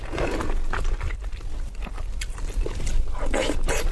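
Close-miked chewing of a mouthful of rice in egg sauce, with many short mouth clicks and smacks. Near the end a wooden spoon scoops into the glass bowl.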